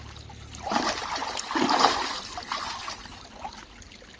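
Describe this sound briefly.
Shallow water splashing and sloshing in irregular bursts as hands and legs work through a nearly drained stream pool.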